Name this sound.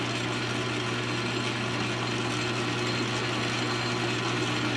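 lathe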